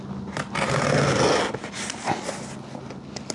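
Utility knife blade slitting the packing tape along the seam of a cardboard shipping box. It makes a slicing sound for about a second, then a few light ticks and scratches as the blade moves on along the tape.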